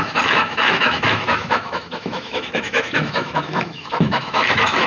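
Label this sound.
dog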